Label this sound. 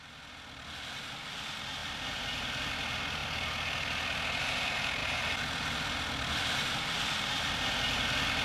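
tank engine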